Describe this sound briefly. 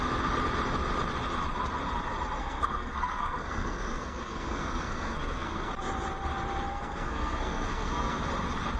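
Racing kart engine heard from onboard at full race pace, its pitch rising and falling again and again as it accelerates out of corners and lifts into the next, over a steady low rumble.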